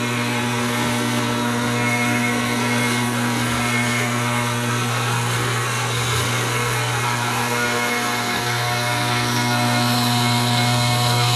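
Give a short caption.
Stihl BR 430 two-stroke backpack leaf blower running steadily, its air driven up a long PVC pipe extension to blow leaves out of a roof gutter.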